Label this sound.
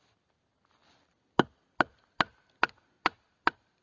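hand saw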